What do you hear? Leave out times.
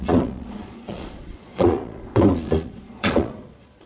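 Wooden board clunking and scraping against the washer tub and crossboards as it is turned to twist a steel cable on a homemade wash-plate puller, about eight irregular knocks, each with a short ring from the metal tub.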